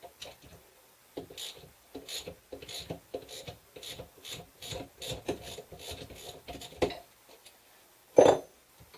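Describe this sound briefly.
Socket ratchet clicking in short runs while the T55 Torx bolts holding a Corvette C6 rear wheel bearing assembly to its hub are backed out. A few sharper knocks come through.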